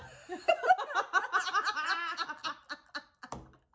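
Women laughing: a burst of rapid giggling that starts abruptly and trails off into a few short chuckles.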